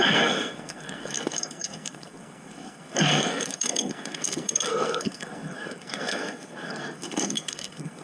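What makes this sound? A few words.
ice axe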